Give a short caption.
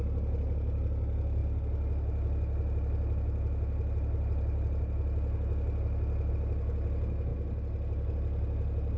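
Yanmar 6LAAK-DT 500 hp six-cylinder turbocharged marine diesel idling with a steady deep drone. It is running smoothly.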